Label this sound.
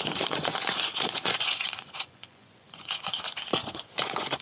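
plastic packaging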